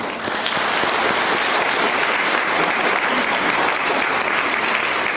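Audience applauding, breaking out suddenly and keeping up steadily.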